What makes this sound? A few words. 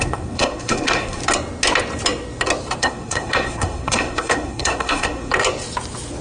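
wrench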